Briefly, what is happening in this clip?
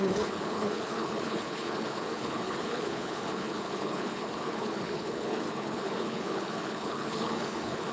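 Swarm of honeybees buzzing steadily as they fly in and out of the hive entrance, a continuous low hum.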